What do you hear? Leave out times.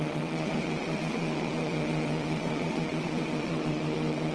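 A steady, unchanging machine drone with a low hum and a higher hiss, such as a fan or motor running.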